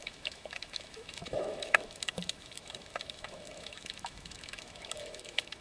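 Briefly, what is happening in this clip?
Muffled underwater water noise around a submerged camera.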